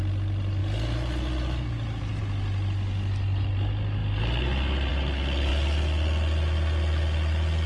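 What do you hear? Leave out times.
Longtail boat engine opening up as the boat gets under way.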